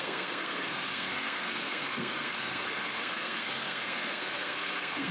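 A steady rushing hiss of blowing air, even and unbroken throughout.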